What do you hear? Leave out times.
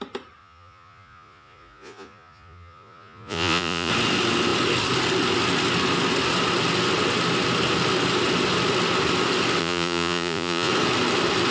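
Turbo EHM 899 countertop blender switched on with its speed knob after a few light clicks, the motor running loud and steady as it blends a full jug of fruit juice.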